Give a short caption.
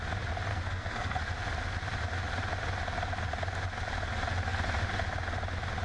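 Mil Mi-24 helicopter in flight, heard from a camera mounted on its airframe: the twin Isotov TV3-117 turboshaft engines and the rotor make a loud, unchanging drone with a deep low hum and a steady higher whine.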